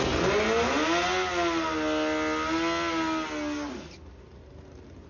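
Drag-racing motorcycle engine revving up and held at high revs with a slight waver during a burnout, then dropping off about three and a half seconds in, after which the sound is much quieter.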